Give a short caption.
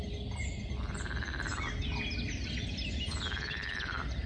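A frog croaking.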